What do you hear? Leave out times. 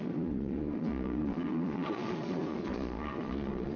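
Empty manual hand pallet jack rolling over the trailer floor with a continuous rattle and clatter.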